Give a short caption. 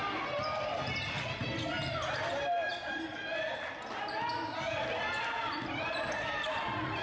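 Live basketball game sound in an echoing school gym: many voices from the crowd and bench shouting over a basketball bouncing on the hardwood floor.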